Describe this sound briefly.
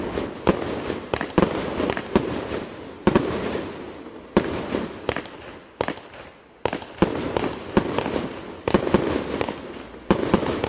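Evolution Fireworks 'Mayhem' fireworks cake firing in rapid succession.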